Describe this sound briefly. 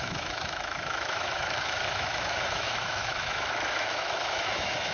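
Eurocopter EC135P2+ helicopter hovering just above the ground: the steady, loud running of its twin turboshaft engines, main rotor and shrouded Fenestron tail fan.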